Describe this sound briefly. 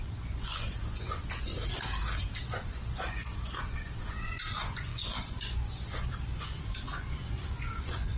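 A person eating catfish by hand: close chewing and wet smacking mouth sounds, made of many small irregular clicks.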